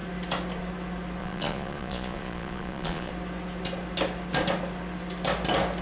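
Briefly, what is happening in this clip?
Microwave oven running: a steady hum.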